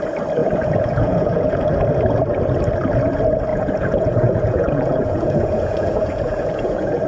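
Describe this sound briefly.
Underwater ambience picked up by a diver's camera.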